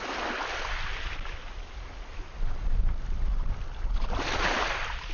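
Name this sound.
ocean waves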